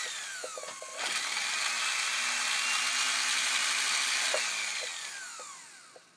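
Freshly rewired Singer 201-2 potted sewing-machine motor on a bench test run. Its whine dips and spins back up about half a second in, holds a high steady pitch, then winds down to near silence and spins up again near the end. A few faint ticks come along with it.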